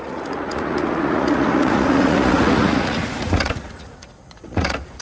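A Mahindra Bolero SUV drives up and pulls to a stop, its sound swelling for a few seconds and then dying away. Then come two sharp clunks about a second apart as its door is worked.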